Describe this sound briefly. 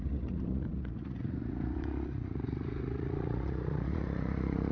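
Motocross dirt bike engine revving hard over gravel and mud.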